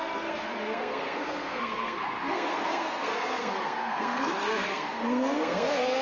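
The M5 V10 engine of a drift-built BMW E92 coupe revving up and down as the car slides sideways, over the noise of its rear tyres skidding. Near the end the revs swing sharply up and down a couple of times.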